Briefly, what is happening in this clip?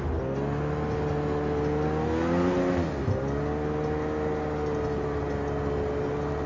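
Snowmobile engine running steadily on the move.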